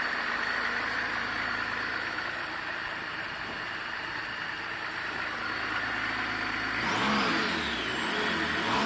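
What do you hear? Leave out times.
BMW M51 2.5-litre six-cylinder turbo-diesel idling steadily.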